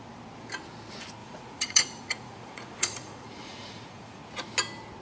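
Sharp metal clicks and clinks, about nine at uneven intervals, as a wrench is fitted onto and tightens the nut on a hold-down clamp stud, over a steady low hum.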